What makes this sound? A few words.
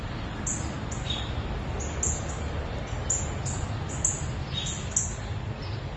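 bird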